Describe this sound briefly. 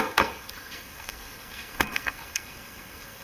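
Sharp clicks of small magnets knocking together and against a hard surface as a cat bats at them.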